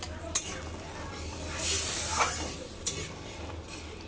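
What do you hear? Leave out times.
Metal spatula stirring and scraping in a steel kadai of watery mustard-paste gravy, with sharp clicks each time it strikes the pan.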